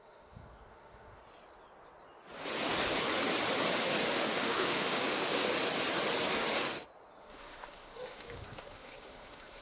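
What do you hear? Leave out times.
Flowing water: a steady trickle and spatter of water.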